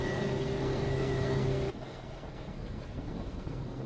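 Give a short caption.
Motorboat engine running steadily at cruising speed, with wind and water rushing past, heard from on board. About half-way through it cuts to a quieter, steady rush of engine and water.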